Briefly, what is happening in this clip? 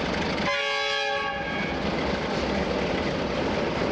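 Romanian 060-DA (LDE2100) diesel-electric locomotive with its Sulzer diesel engine, hauling a freight train and passing close by, growing steadily louder as it approaches.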